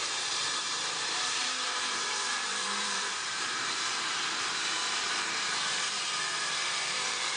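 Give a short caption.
Table saw running and ripping strips off a wooden board, a steady motor drone under the noise of the cut.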